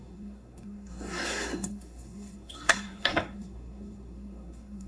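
A pen drawn along a steel straight edge on plywood, a scratchy stroke of under a second, followed a second later by three sharp clicks as the steel ruler is shifted and set down on the board.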